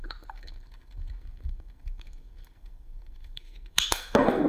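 Chili flakes being shaken out of a spice jar: scattered light ticks and clicks, then about four seconds in a sharp click followed by a brief louder rustle.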